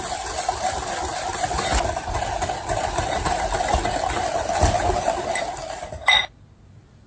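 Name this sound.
whisk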